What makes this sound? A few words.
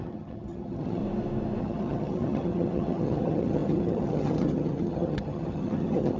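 train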